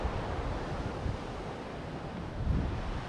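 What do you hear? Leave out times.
Sea waves breaking and washing up on the shore in repeated swells, with wind buffeting the microphone.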